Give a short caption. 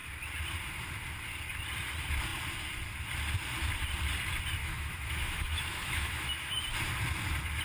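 Wind buffeting a helmet-mounted camera and the tyres of a downhill mountain bike rumbling and rattling over a dirt trail.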